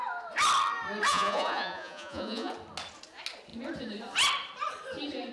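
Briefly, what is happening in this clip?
A small poodle barking: about eight sharp, high yaps at uneven intervals.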